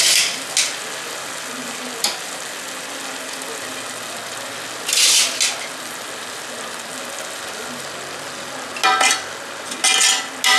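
Cooked basmati rice being spooned onto a layer of biryani in a metal pot, heard as two short scrapes of the spoon, about five seconds apart. Near the end a spatula scrapes and clinks against the pot's sides as the rice layer is spread flat, over a steady sizzling hiss from the stove.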